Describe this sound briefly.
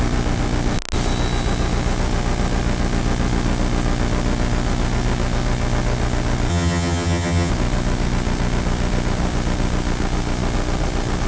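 Steady electrical hum on the chamber's open microphone and sound system.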